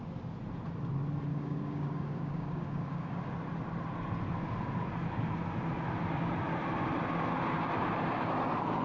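MINI Cooper Convertible driving past, its engine and tyre noise growing steadily louder as it approaches. It peaks about eight seconds in as it passes, then falls away.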